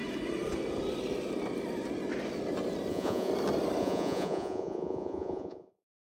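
Traxxas TRX-4 radio-controlled crawler driving over dirt and grass: a steady running noise from its motor and drivetrain. It fades out about five and a half seconds in, leaving a short gap of silence.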